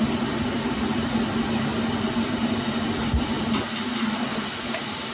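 TIG welder running: a steady hum with an even hiss. A single dull bump comes a little past halfway.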